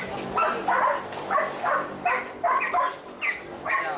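Dog barking over and over, about two to three barks a second.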